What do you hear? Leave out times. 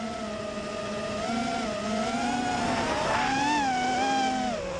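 FPV racing quadcopter's brushless motors and propellers whining, the pitch rising and falling with the throttle.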